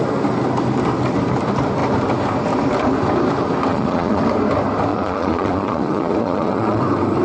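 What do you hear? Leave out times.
OO-gauge model tank locomotive hauling a short rake of goods wagons around a layout: the small electric motor whirs steadily while the wheels rattle and click along the track.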